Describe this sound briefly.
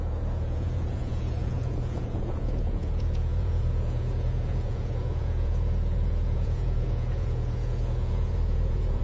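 A boat engine running steadily, a continuous low drone heard from on board.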